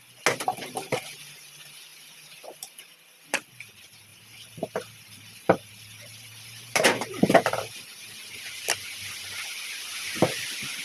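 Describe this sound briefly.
Machete blows chopping and splitting firewood logs.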